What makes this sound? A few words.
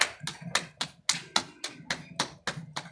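dough patting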